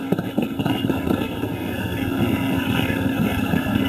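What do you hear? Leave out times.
Passenger train in motion.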